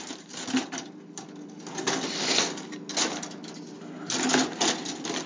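Plastic model-kit runners (sprues) clattering and rattling on and off as they are handled and fitted back into a cardboard box, with louder clatters about two and four seconds in.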